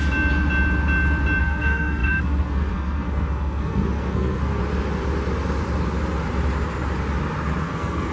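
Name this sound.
freight train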